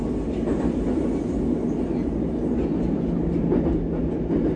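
Moscow metro train running at speed, heard from inside the carriage: a loud, steady rumble of wheels on rails, with a low steady tone coming in about three seconds in.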